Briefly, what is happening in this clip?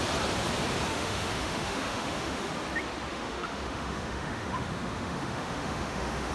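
Surf breaking on a sandy beach.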